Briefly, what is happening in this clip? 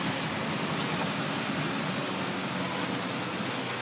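A truck driving through floodwater over the road, heard from inside the cab: its engine running steadily under a continuous rush of water spraying and washing against the vehicle.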